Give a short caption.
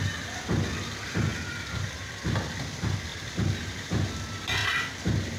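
Household background noise.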